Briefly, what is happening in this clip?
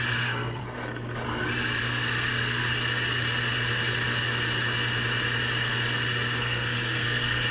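Drill press running with its twist bit cutting a pilot hole through steel plate lubricated with WD-40: a steady motor hum under a high, steady cutting whine.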